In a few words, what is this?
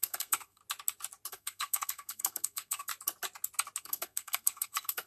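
mechanical keyboard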